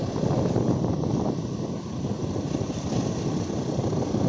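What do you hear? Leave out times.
Steady low rumble of wind buffeting the microphone, mixed with road noise, while travelling along a street at speed.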